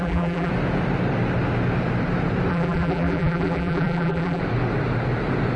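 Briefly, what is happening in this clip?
Steady low hum and rushing noise of a large ferry's machinery and ventilation, heard from the open deck.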